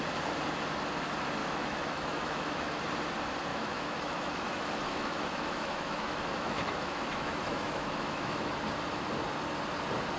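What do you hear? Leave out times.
Kobelco SK380SR excavator's diesel engine running steadily.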